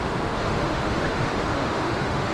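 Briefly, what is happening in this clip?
Mountain stream running over rocks: a steady rush and babble of water.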